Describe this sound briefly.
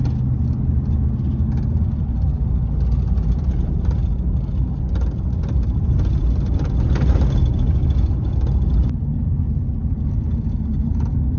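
Steady low rumble of a car driving on a dirt road, heard from inside the cabin: tyre and engine noise.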